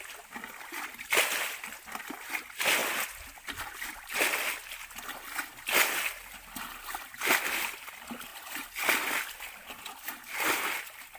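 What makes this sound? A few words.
water splash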